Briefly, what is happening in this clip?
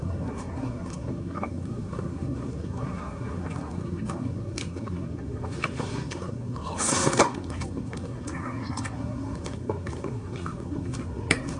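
Close-up chewing and mouth sounds of someone eating chicken alfredo spaghetti.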